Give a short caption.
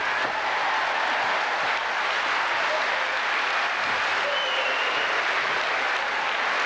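Audience applauding steadily, with voices calling out over it.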